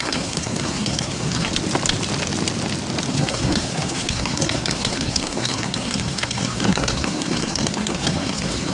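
Wood fire burning, with a steady hiss and frequent sharp crackles and pops from the logs.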